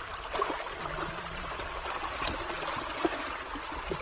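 Steady trickling water, with scattered light clicks and taps as eggs and snail shells are handled, one sharper tap about three quarters of the way through.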